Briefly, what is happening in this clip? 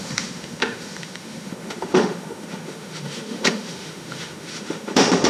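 Hard plastic clicks and knocks from a 2016–2017 Toyota Tacoma's plastic front grille and its clips being pried and pulled loose by hand.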